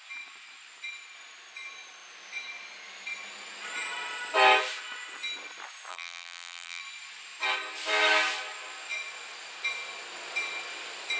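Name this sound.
train horn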